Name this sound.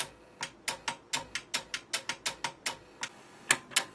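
UPS switch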